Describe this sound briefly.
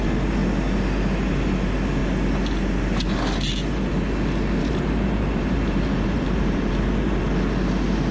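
JCB 4CX backhoe loader's four-cylinder diesel engine running steadily under load while the backhoe hydraulics work the bucket through gravel.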